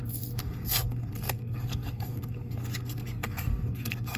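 Fingers prying open the glued end flap of a small cardboard toy-car box: a run of small, irregular cardboard clicks and scratches.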